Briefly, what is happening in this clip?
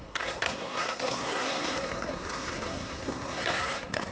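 Skateboard wheels rolling on asphalt, with a string of sharp clacks as the board pops and lands.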